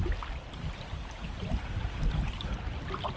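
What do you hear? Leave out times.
Wind gusting on the microphone in an irregular low rumble, with faint scattered clicks over it.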